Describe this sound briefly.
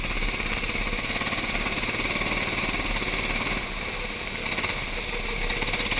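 Racing kart engine running hard, heard from the kart itself over wind and spray noise on a wet track.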